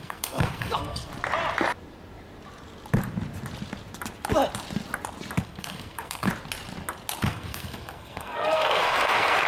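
Table tennis rally: the sharp clicks of the ball striking rackets and table, about one every half-second to second, with shoes squeaking on the court floor. Crowd applause breaks out near the end as the point is won.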